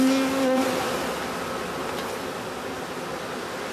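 Honeybees buzzing at their hives: near the start one bee passes close with a loud, steady buzz lasting under a second, then the softer, even hum of the colony carries on.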